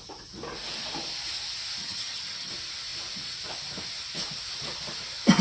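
Aerosol brake cleaner spraying in a steady hiss for about five seconds, sent through a carburetor's fuel assist port to check that it is clear. There are a few light clicks at the start and a short, louder sound near the end.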